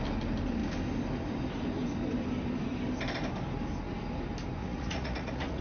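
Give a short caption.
Narrow-gauge diesel multiple unit heard from the driver's cab: the diesel running with a steady rumble and the wheels rolling on the rails.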